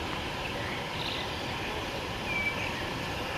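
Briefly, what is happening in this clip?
Steady rush of a shallow stream flowing over stones.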